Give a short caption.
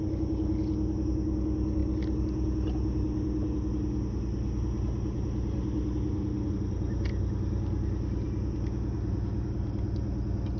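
A boat engine running steadily at an even speed, with a few light clicks over it.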